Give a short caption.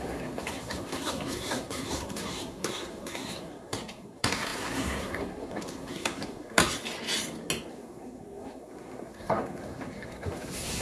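Metal spoon scraping and clinking in a stainless steel saucepan of simmering tomato sauce, with water running and being poured in to thin the sauce.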